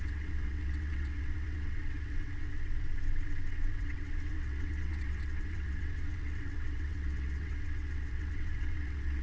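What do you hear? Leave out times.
Mariner outboard motor pushing a small cabin cruiser along at a steady cruising speed: a constant low engine drone.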